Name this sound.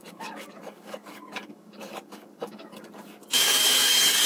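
hair dryer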